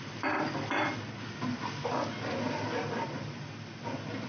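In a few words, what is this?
frying food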